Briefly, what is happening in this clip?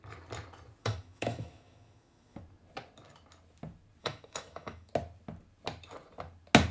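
Hands fitting wooden and metal jig parts together, making irregular clicks and knocks.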